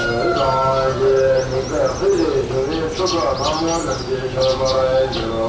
I have to guess at the time, but I know it was surprisingly early that we woke up to the sound of Buddhist chants being broadcast via loudspeaker over the village of Yuksom from the local temple. These chants went on for the whole day, and if my memory is correct also for the day after.
The chants are punctuated by percussion/horn crescendos, and interspersed with plenty of birdsong from outside the hostel window, and the occasional cockerel crow, engine or voice from the street.
Recorded on an OLYMPUS VN8600.
Sikkim, India, 12 June 2011